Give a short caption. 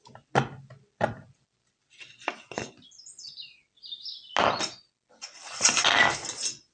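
Metal hand tools and a wooden block handled on a workbench: a string of irregular clicks, clinks and knocks.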